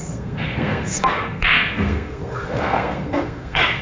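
Snooker balls clicking on a shot: a sharp, ringing click about a second in, a short rush of noise just after it, and another sharp click near the end.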